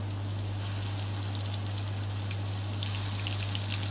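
Onion and freshly added ginger-garlic paste sizzling in hot oil in a stainless steel wok: a steady hiss with fine crackles that grows louder about three seconds in, over a steady low hum.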